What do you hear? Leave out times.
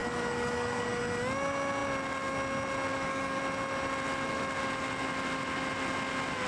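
A small electric RC airplane's motor and propeller whining steadily in flight, heard from a camera carried on board, with wind rushing past.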